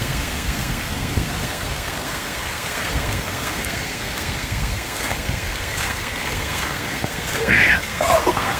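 Steady rain falling in a hurricane rain band, with wind on the microphone. A short, louder sound comes about seven and a half seconds in.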